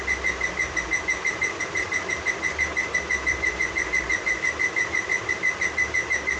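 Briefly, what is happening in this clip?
Parakeet chick begging while being hand-fed.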